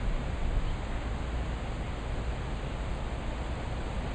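Thunderstorm rain and gusty wind: a steady rushing noise with a heavy low rumble underneath, a little louder at the very start.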